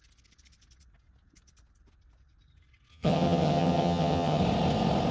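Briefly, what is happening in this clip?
Cordless drill running in two short bursts, drilling out head-stud holes in a cast-iron LS engine block through a drill-guide fixture. Fainter scraping and ticking follow.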